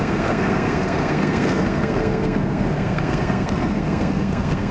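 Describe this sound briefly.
Jet airliner cabin noise by the wing: the engines run with a steady low hum and rumble as the plane rolls along on the ground.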